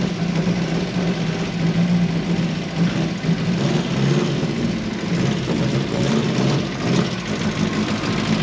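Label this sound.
car engine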